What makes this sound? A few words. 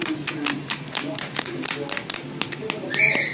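clicks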